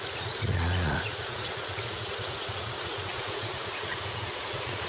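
Steady outdoor rushing hiss, even and without any clear pitch, with a brief low rumble like a gust buffeting the microphone about half a second in.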